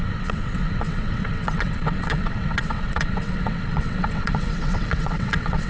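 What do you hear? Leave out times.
Motorcycle riding along a road, heard through a camera mounted on the bike: a loud, steady low rumble with a faint hum.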